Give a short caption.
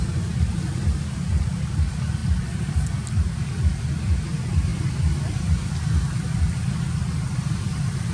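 A steady, loud low rumble with an uneven flutter, all in the deep bass.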